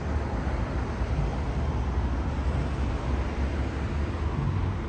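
Steady road traffic from cars driving along a multi-lane road: an even wash of tyre and engine noise with a heavy low rumble.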